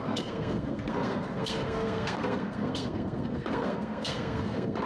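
STARKE hydraulic impact hammer driving a pile, striking about three blows every two seconds over the steady noise of the rig. Every other blow carries a higher metallic ring.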